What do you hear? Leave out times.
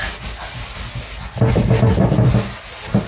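Hand sanding with a 220-grit sanding block, rubbed in short, irregular strokes over a decoupaged wrapping-paper table top.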